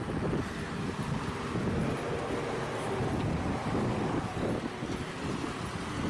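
Road traffic noise from vehicles passing on the road, mixed with wind on the microphone, heard as a steady low rumble without clear tones.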